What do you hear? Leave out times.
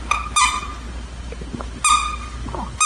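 A squeaky plush dog toy squeaking over and over as a puppy chews on it: short, sharp squeaks, all at the same pitch, coming singly or two or three in quick succession.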